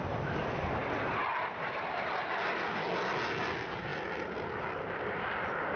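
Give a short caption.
Boeing F/A-18 Super Hornet's twin afterburning turbofan jet engines at high power as the fighter flies past and climbs: a loud, steady roaring rush.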